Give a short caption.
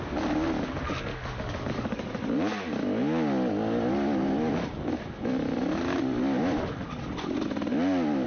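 2017 KTM 250 XC-W two-stroke dirt bike engine revving up and down again and again as it is ridden hard over rough trail, with scattered knocks from the bike.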